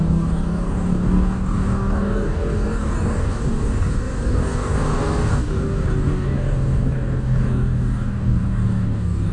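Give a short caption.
Yamaha MT-07's parallel-twin engine under way, heard from the rider's seat. The revs climb in long rising sweeps and fall away again and again.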